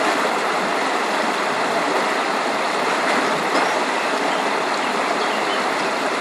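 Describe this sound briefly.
Water pouring steadily over a low weir and churning into white water at its foot: an even, unbroken rush.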